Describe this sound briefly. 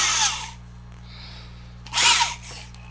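Old Milwaukee drill's brushed motor running free at full speed.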